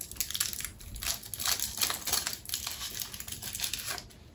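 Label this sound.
foil wrapper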